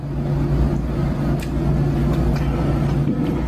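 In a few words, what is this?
machine hum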